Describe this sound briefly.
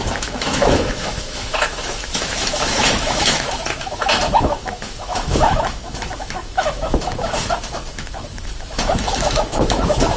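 Guinea pigs scurrying and hopping about their cage, feet pattering and rustling on bedding with scattered light taps.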